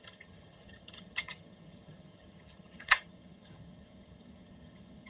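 Scattered small clicks and taps of plastic and metal parts on a Husqvarna 350 chainsaw as its ignition wiring is handled and pulled off, with a pair of clicks about a second in and the sharpest click about two and a half seconds in.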